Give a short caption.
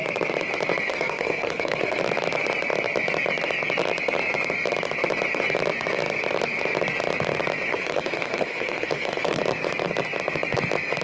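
Fireworks display: shells bursting and crackling in dense, rapid succession, with no let-up.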